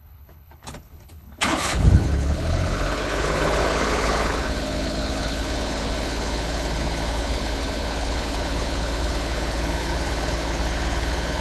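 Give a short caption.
1997 Suzuki Carry's 660 cc F6A three-cylinder engine being started: a few clicks.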